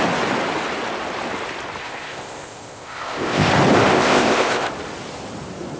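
Ocean surf breaking on a beach, a steady hiss that swells twice. The second surge, about three and a half seconds in, is the louder.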